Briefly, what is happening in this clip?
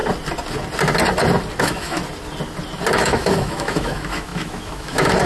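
Hand-lever pop rivet tool being squeezed by hand to set rivets into sheet metal: a series of sharp clicks and snaps, often in close pairs, as the handles close and the jaws pull the mandrel.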